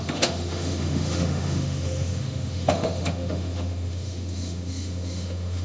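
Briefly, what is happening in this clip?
Komatsu PC210 hydraulic excavator's diesel engine running steadily under load as it digs soil.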